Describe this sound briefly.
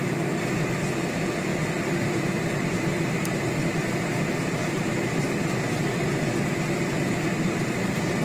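Boeing 747 cabin noise on final approach: a steady rush of engines and airflow.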